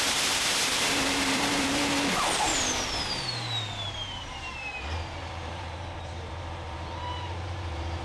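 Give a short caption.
Super stock Dodge pulling truck's turbocharged Cummins diesel running flat out under the sled's load, a high turbo whistle over a steady engine note that grows louder.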